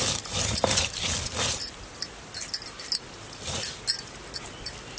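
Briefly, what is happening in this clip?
Stone roller of an ammikkal, a flat Indian grinding stone, rolled back and forth over dried red chillies and spice seeds, crushing them with a steady run of gritty clicks and scrapes of stone on stone.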